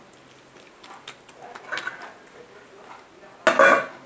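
A stainless steel lid is set down on a frying pan of simmering tomatoes with a brief metallic clatter near the end, after a few faint knocks and scrapes from the wooden spatula in the pan. The pan is being covered so the sauce can simmer.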